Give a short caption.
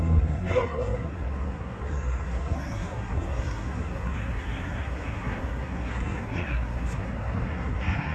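Trams and road traffic at a city tram stop.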